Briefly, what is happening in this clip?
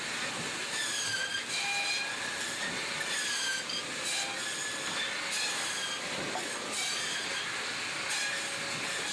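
Large open circular saw in a shingle mill cutting thin shingles from wood blocks.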